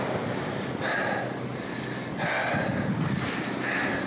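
Wind buffeting the microphone over the wash of sea waves, swelling twice.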